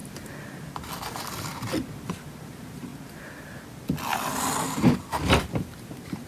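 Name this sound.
palette knife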